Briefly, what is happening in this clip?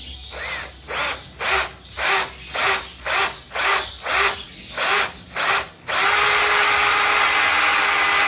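Cordless drill boring a hole through a wooden branch.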